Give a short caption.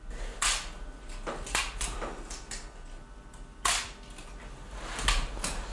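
A series of about a dozen sharp, irregular clicks, some coming in quick pairs or threes, over a steady low mains hum.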